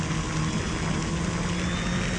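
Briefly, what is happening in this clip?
OMP Bighorn RC airplane's electric brushless motor and propeller running at steady power, heard from a camera mounted on the plane.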